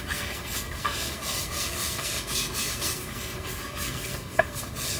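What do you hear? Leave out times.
Garden hose running water in spurts.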